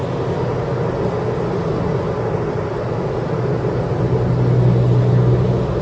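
Car driving along a road, heard from inside the cabin: steady engine and road noise with a low hum that grows louder about three and a half seconds in, then eases off near the end.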